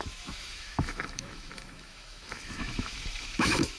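G36C airsoft electric rifle and gear being handled with sharp clicks and knocks, then a short loud rattling burst of fire about three and a half seconds in.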